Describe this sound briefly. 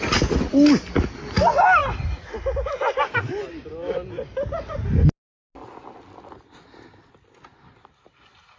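People calling out.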